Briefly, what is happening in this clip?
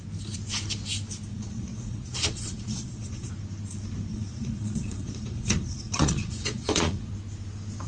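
Craft knife cutting through quarter-inch-square balsa strip on a plastic cutting mat: faint scratchy cuts, with a few sharp clicks.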